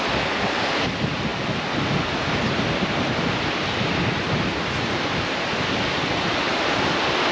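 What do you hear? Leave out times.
Steady rushing noise.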